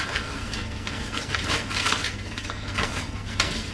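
Plastic bag of fresh mint rustling as leaves are picked out of it, faint, with many small irregular crackles over a steady low hum.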